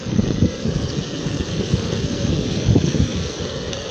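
Wind buffeting the microphone: an uneven low rumble in gusts over a steady faint hiss.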